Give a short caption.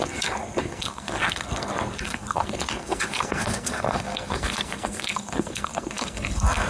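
A person eating rice and curry by hand, close to the microphone: chewing with frequent wet mouth clicks and smacks, mixed with fingers mashing rice on a steel plate.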